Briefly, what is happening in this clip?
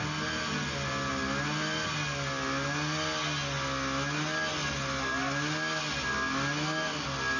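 Small gasoline engine of a portable fire pump running hard while it feeds a hose.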